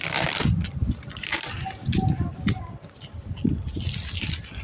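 Clear packing tape being picked at, peeled and torn off a cardboard box, with crackling tape and scraping cardboard in irregular bursts.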